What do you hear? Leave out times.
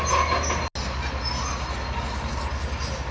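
Komatsu D31P crawler bulldozer's diesel engine running steadily under load as it pushes rock and soil with its blade, with the rattle of its steel tracks.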